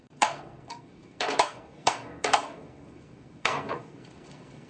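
Hammer blows on the metal of a Tecumseh 5 hp snowblower engine: several sharp taps in ones and twos, each ringing briefly, to free a seized part that has only moved a little.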